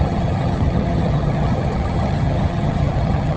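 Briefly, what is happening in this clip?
Heavy vehicle engine running steadily with a low hum.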